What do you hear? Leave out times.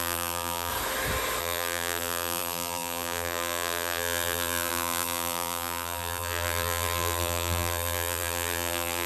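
Electric rug scrubbing machine running steadily with a constant hum as it is worked through shampoo foam on a wet rug.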